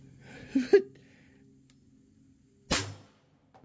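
Single shot from a short-barreled VKS air launcher running on a high-pressure air tank: one sharp crack of released air about three seconds in, dying away quickly, then a faint click. It is a test shot over a chronograph after a regulator swap, and the chronograph then reads 356 feet per second.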